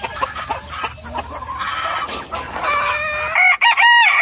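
Gold laced Polish chickens clucking, then a rooster crows loudly about three and a half seconds in, a long call of several stepped notes.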